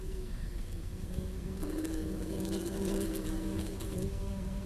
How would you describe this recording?
Open bees nest ... bees nest had been opened ... by a badger ..? the nest chamber was some 15cm down ... placed my parabolic at the edge of the hole and kept as far back as the cable would allow ..! no idea of the bee species ... medium size bumble bees with a white rump ... obviously not the solitary type ... background noise ...